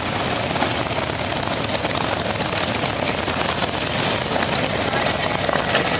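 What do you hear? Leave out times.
Many motorcycles, largely Harley-Davidson touring bikes, riding past at low speed in a long procession, their engines running together as a dense, continuous noise.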